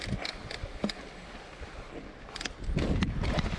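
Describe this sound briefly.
Electric mountain bike rolling down a rough dirt trail: tyres crunching over dirt and roots, with many sharp rattles from the chain and frame over a low rumble.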